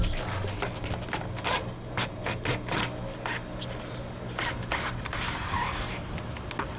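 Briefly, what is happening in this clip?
Camera handling noise: irregular clicks, knocks and short scrapes as the camera is moved about.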